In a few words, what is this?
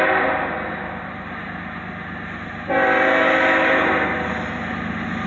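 train horn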